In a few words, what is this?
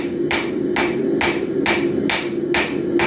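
hammer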